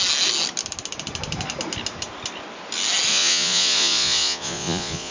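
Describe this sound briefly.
Overhead lever-drag fishing reel ratcheting under load while a hooked Spanish mackerel is fought.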